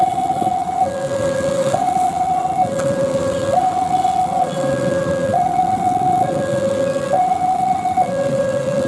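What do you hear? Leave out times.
Level-crossing warning alarm sounding with the barrier down.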